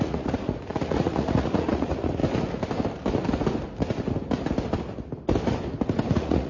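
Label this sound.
firecrackers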